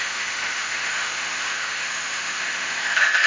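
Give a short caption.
LEGO Great Ball Contraption machinery running.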